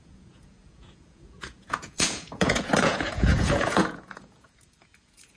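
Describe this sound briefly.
Foil wrappers of Kinder Surprise chocolate eggs being torn open and crinkled by hand, in several bursts of rustling with a few sharp clicks between them.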